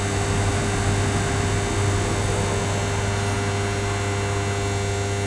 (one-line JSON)
{"title": "Marysienki housing estate, Piatkowo district, Poznan - converter box", "date": "2018-09-15 22:54:00", "description": "small converter box buzzing fiercely. quite interesting that the buzz isn't stable as if it was modulated by some source. (roland r-07 internal mics)", "latitude": "52.46", "longitude": "16.90", "altitude": "102", "timezone": "Europe/Warsaw"}